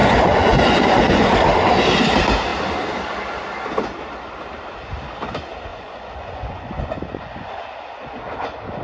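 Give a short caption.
Diesel train passing through the station without stopping.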